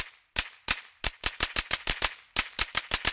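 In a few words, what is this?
gunfire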